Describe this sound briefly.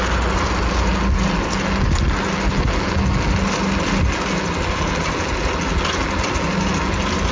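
Riding a bicycle along a paved path: a low rumble of wind and rolling on the phone's microphone, with a few short bumps from the ride and a steady high-pitched hiss.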